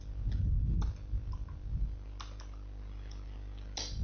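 Computer keyboard keys clicking a few times as code is typed, with a sharper click at the very end. A louder low, muffled rumble runs from about half a second to two seconds in.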